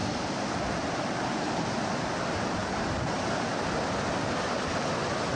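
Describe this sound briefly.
River water rushing over rocks and stones in shallow rapids.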